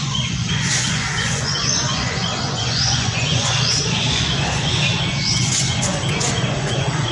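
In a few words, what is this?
bird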